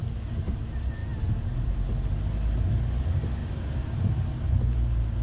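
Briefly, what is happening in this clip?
Steady low rumble of a car in slow traffic, heard from inside the cabin: engine and road noise.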